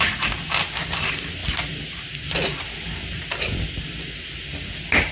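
Scattered light clicks and taps of plastic Lego pieces being handled, irregular, with the sharpest click about four and a half seconds in.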